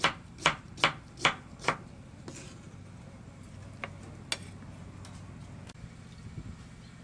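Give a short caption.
Kitchen knife slicing a cucumber on a wooden cutting board.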